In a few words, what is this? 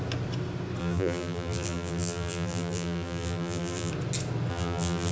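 hand tools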